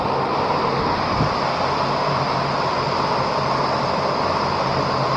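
Steady mechanical background noise: an even hiss with a faint low hum underneath. A clatter begins at the very end.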